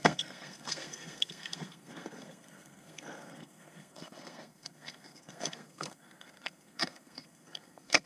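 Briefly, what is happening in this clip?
Ice tool picks and crampon points striking waterfall ice in sharp, irregular knocks as the climber moves up. Metal climbing hardware clinks and jingles between the strikes.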